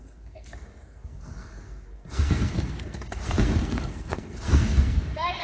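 A gymnast's running footsteps thudding on a padded gymnastics runway, starting about two seconds in and coming several to the second. This is the approach run to the trampoline for a double front somersault.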